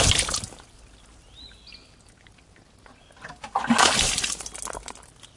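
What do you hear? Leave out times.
Water splashing onto cement.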